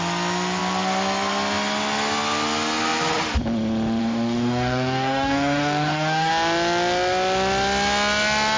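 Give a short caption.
Triumph Speed Triple R's 1050 cc inline-three engine pulling the rear wheel on a dyno roller, its pitch rising steadily, first through the stock exhaust.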